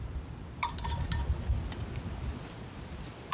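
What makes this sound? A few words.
container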